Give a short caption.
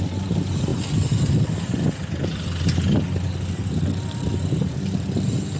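Wind rumbling over the microphone and tyres rolling on concrete as a road bike is ridden along.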